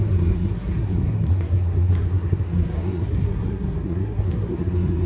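Lift car travelling in its shaft, heard from inside the car: a steady low drive hum with a faint, steady higher tone and a few light clicks. The drive machine sits in the shaft head.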